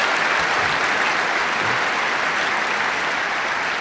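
A large audience applauding, a steady dense clapping that eases slightly near the end.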